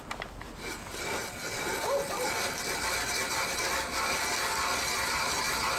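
Hand ice auger boring into river ice: a steady crunching and grinding of the blades cutting ice, growing gradually louder.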